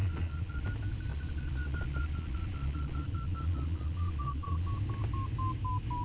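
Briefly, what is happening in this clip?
Glider variometer beeping rapidly.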